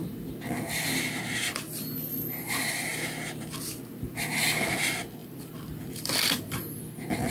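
Felt-tip highlighter rubbing back and forth across paper in several faint scratchy strokes as it colours in a box, with one sharp tap near the end.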